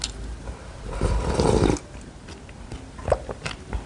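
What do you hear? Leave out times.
Close-up eating sounds: a person slurps and sips broth from a bowl of rice noodle soup.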